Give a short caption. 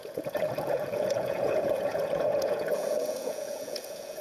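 Scuba diver breathing through a regulator underwater, heard through the camera housing: a short hiss on each inhale and a longer bubbling rush on each exhale.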